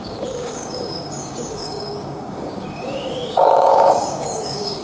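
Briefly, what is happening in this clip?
Great spotted woodpecker drumming on a post.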